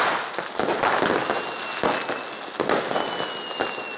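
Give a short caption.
Fireworks display: dense, irregular bangs and crackling from bursting shells.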